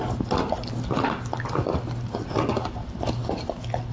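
A dog gnawing on a ring-shaped chew: a faint, irregular run of short clicks and crunches from its teeth, a few a second.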